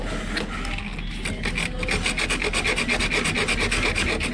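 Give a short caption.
Quick, even back-and-forth scraping of a hand tool on the starter solenoid's cable terminals, cleaning off dirt and corrosion.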